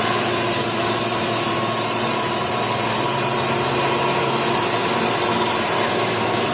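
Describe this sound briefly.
Logosol B751 Pro portable band sawmill cutting along a log: the motor and band blade run steadily, with the hiss of the blade ripping through the wood.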